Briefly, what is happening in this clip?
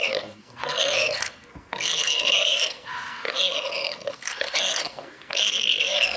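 Warthog squealing in distress over and over while a leopard holds it down: loud long squeals, one after another with short breaks between them.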